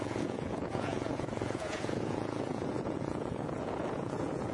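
A motor vehicle's engine running steadily, with wind buffeting the microphone.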